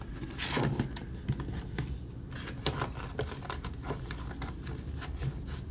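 Paper banknotes rustling as a stack of cash is tapped square and slid into a plastic envelope folder, with soft crinkles and small ticks of the plastic. A busier burst of rustling comes about half a second in.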